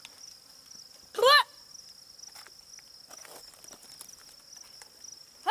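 Insects chirring steadily at a high pitch, broken by two short, loud calls: one about a second in, and another starting near the end.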